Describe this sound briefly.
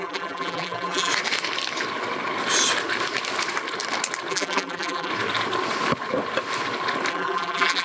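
Shrimp and mushrooms sizzling and bubbling in oil in a small pan over a stove, a dense crackle over a steady hiss.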